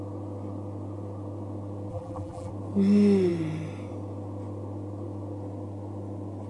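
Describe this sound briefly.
Steady low electrical-sounding hum.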